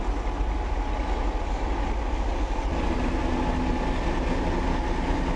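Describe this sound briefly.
Two DB Class 232 diesel locomotives passing, their engines running with a steady low drone and rumble.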